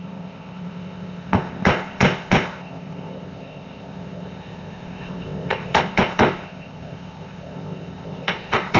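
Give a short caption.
Wooden mallet striking a wood chisel, chopping out the waste between two saw cuts in a timber roofing batten.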